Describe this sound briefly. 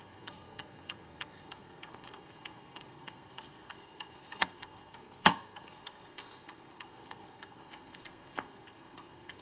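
Mechanical mantel clock.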